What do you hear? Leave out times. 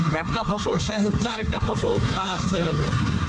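A small engine running steadily with a low rumble, while people talk over it.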